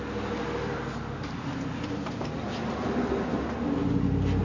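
A steady engine-like hum with a few held tones, swelling louder and deeper about four seconds in.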